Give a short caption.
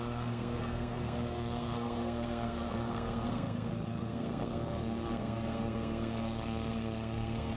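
Motorcycle engine running steadily while riding, heard from on the bike.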